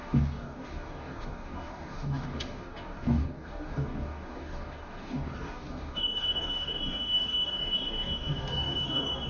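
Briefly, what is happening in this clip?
ČKD Tatra T6A5 tram running on its rails, heard from the driver's cab.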